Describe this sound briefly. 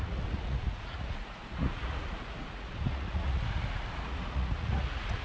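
Wind buffeting the microphone in uneven gusts, over a steady hiss of small waves washing onto a sandy shore.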